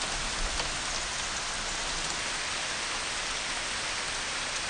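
Steady rain falling, an even hiss with a few faint separate drops.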